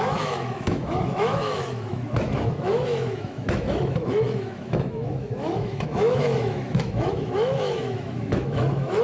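Lamborghini Gallardo's V10 being blipped over and over, each rev rising and falling about every three quarters of a second, with sharp pops and bangs from the exhaust as it spits flames.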